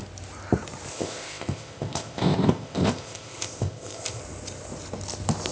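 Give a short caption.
Cardboard carton of a carpet cleaner being opened by hand.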